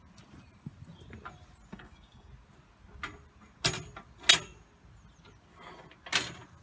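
Metal clanks and rattles from a galvanised steel llama chute as it is handled and the llama shifts inside: several sharp knocks, the loudest three close together a little past halfway.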